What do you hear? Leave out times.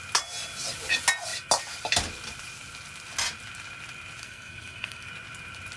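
Metal ladle clanking and scraping against a wok as green beans and egg are stir-fried over high heat, with sizzling throughout.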